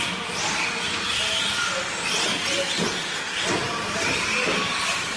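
Electric 4x4 short course RC trucks driving on a dirt track: the motors whine, rising and falling with the throttle, over a steady hiss of tyres on dirt. There is a sharp knock about two and a half seconds in.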